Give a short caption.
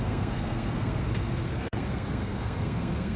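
Steady low engine hum with road traffic noise.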